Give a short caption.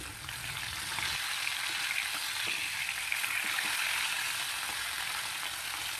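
Rohu fish steaks sizzling as they shallow-fry in hot oil in a pan, a steady crackling hiss.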